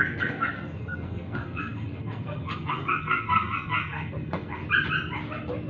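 A bird calling in short runs of quick repeated notes, fastest in the middle. A few sharp taps of a badminton racket striking a shuttlecock are heard alongside.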